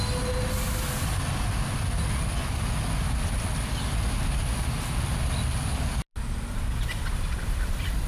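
Steady low rumble of road traffic, with a steady vehicle whine that stops about half a second in. The sound breaks off for an instant about two-thirds through, then the rumble goes on.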